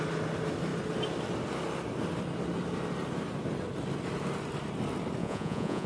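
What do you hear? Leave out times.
Loud, steady road-vehicle noise: an engine running at an even pitch under heavy road and wind noise, from traffic on the move.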